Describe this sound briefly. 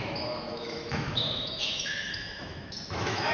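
Pickup-style basketball game in a large gym hall: the ball bouncing and players' sneakers and footsteps on the hardwood court, with indistinct shouts from the players.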